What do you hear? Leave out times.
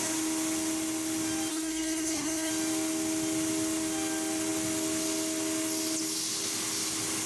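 CNC router spindle milling a metal sheet.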